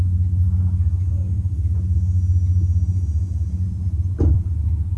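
Steady low rumble of an idling vehicle engine, with one loud thump about four seconds in.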